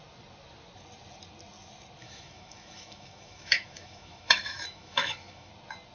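Kitchenware handled on a work surface: light rustling and small taps, then three sharp clinks, the second and third ringing briefly like glass or metal, and a soft final tap.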